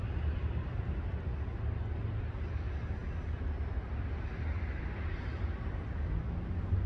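CSX freight train's cars rolling along the rails at a distance: a steady low rumble.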